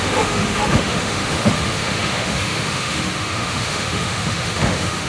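Steam-hauled passenger coaches rolling slowly through the station: a steady rumble with a few sharp clunks of the wheels over the rail joints.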